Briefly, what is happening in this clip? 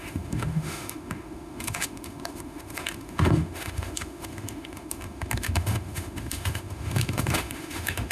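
Plastic strapping band being worked by hand, its strip ends slipped and pressed in under the woven strands of a small basket: irregular light clicks and rubbing, with a few sharper clicks.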